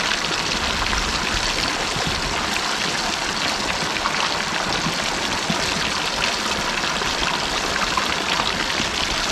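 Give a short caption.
Hot oil in a kadai sizzling steadily with fine crackling, the sound of deep-frying marinated chicken.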